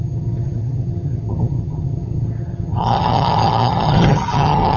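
Gas stove burner being lit with a match: the gas starts hissing about three seconds in, catches with a short low whoomp about a second later, and keeps burning with a steady hiss.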